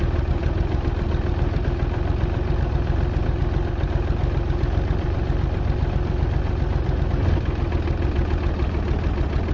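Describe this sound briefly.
Steady engine drone of a miniature tractor.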